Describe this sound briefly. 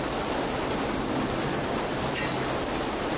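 Insects trilling steadily in two high-pitched bands over a faint even hiss.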